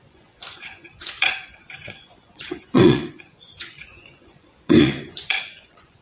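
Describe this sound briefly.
Close-up eating sounds.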